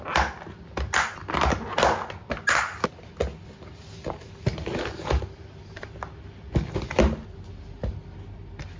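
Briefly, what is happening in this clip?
Plastic food-container handling: a run of sharp clicks and knocks as a lid is pressed on and its clip latches snapped shut and the box is set down.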